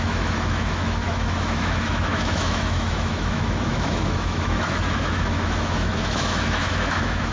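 A concrete pump's diesel engine running steadily, a constant low drone, with a few brief scrapes of rakes and tools dragging through wet concrete.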